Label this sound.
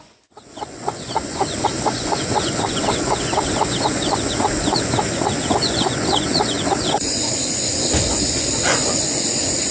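chicken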